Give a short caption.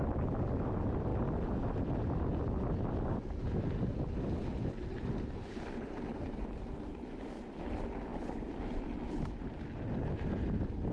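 Heavy wind buffeting the camera microphone on a fast-moving electric mountain bike, mixed with tyre rumble on a dirt and gravel track. Scattered knocks and rattles come from the bike going over bumps.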